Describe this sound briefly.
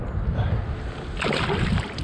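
Wind rumbling on the microphone in a kayak.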